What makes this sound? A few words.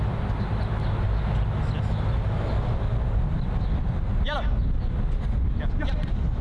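soccer ball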